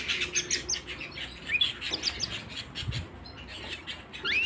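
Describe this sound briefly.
A flock of domestic canaries chirping and twittering together.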